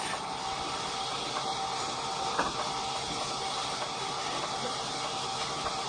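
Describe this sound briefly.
Large belt-driven band saw at a sawmill running steadily: a constant mechanical hiss with a faint steady whine.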